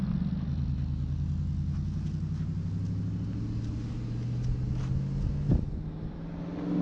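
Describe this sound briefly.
A pickup truck's engine pulling away and driving past close by.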